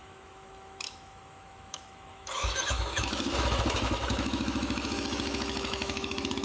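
Motorbike engine starting about two and a half seconds in and then running as the rider pulls away. Two sharp clicks come before it starts.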